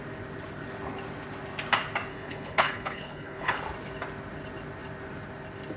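Clicks and light knocks of hard parts being handled, from an aquarium LED lamp and its fittings being fitted together. The loudest few come in a cluster between about one and a half and four seconds in, over a steady low hum.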